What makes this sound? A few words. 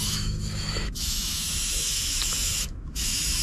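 spray can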